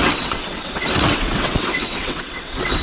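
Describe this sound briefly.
Rustling and crackling as a white bag and the leaves around it are handled and shifted, with several sharp scrapes or knocks.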